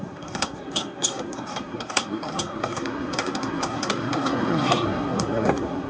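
Clicks and small metallic scrapes of hands working a Coleman 288A700 gasoline pressure lantern's metal fuel tank and its fittings, over a rushing noise that builds and stops about five and a half seconds in.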